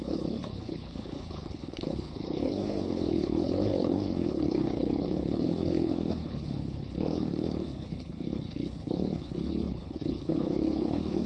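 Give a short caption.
Enduro motorcycle engine running hard and revving up and down as the bike is ridden over rocks and gravel in a riverbed, with the clatter of stones and the bike's chassis over rough ground.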